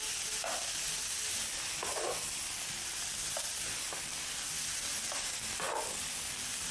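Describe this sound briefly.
Thin strips of raw lamb sizzling in hot oil in a nonstick frying pan, a steady hiss, with scattered clicks and taps as metal tongs spread the pieces around the pan.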